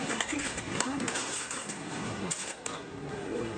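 Clatter of plates and metal serving utensils against a large steel cooking pot: scattered clinks and knocks as biryani is dished up.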